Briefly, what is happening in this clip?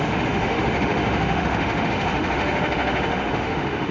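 Boeing Vertol CH-46-type tandem-rotor helicopter flying with an underslung load.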